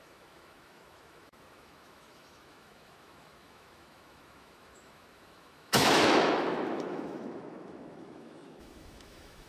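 A Karabiner 98k bolt-action rifle in 8x57mm Mauser fires a single shot about six seconds in. The report is loud and echoes away over about three seconds. Before it there is only a faint outdoor hush.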